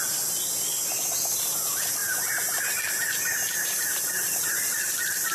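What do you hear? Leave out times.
Outdoor forest ambience.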